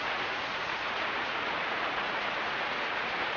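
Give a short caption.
Steady, even hiss with no distinct events.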